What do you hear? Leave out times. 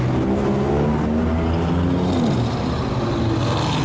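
A BMW M4's twin-turbo straight-six accelerating away from a slow corner.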